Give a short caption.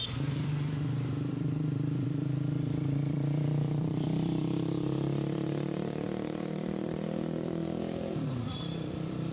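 Motor vehicle engine accelerating.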